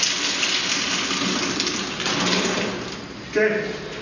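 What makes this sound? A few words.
molten lead pour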